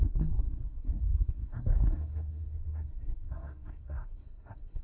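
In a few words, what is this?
car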